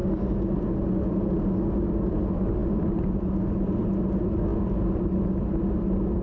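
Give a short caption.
Steady wind rush over the microphone of a bike-mounted action camera, with road-bike tyre hum on asphalt at racing speed; a steady low hum runs under the rush throughout.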